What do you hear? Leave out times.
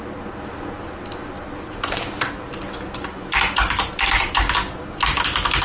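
Typing on a computer keyboard.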